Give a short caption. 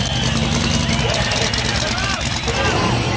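Supercharged 8.2-litre Chevy V8 burnout engine running steadily at low revs with a pulsing beat, with people's voices over it.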